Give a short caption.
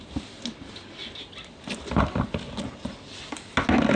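Uncapping fork scratching the wax cappings off a wooden honeycomb frame over a plastic bucket: soft scraping and small clicks.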